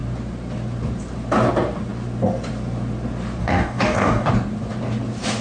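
Several short household knocks and clatters, like cupboard doors or objects being handled, the loudest two close together nearly four seconds in, over a steady low hum.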